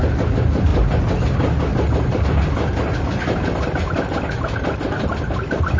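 Primeval Whirl spinning coaster car climbing its chain lift: a steady mechanical clatter of fast clicks over a heavy low rumble.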